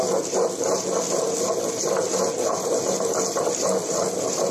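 Table-top wet grinder running steadily, its stone rollers turning in the steel drum and churning thick rice-and-coconut batter, with a constant motor hum. The batter is near the end of grinding, being worked until smooth.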